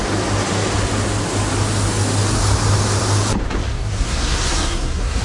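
Sport-fishing boat underway: a steady engine drone with a low hum, under a wash of water and wind noise. A little past halfway the hiss suddenly falls away, leaving mostly the engine hum.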